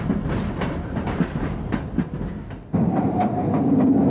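A train running past on the track, its wheels clicking over the rail joints. About three seconds in, the sound cuts abruptly to a louder passage with a steady tone.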